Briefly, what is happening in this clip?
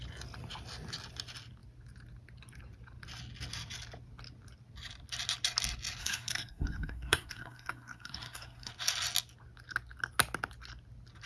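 A cat crunching dry kibble, chewing in irregular bursts of crisp crackles with short pauses between mouthfuls, over a faint steady low hum.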